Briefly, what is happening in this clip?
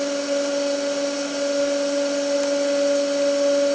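Hydraulic press running under load with a steady hum.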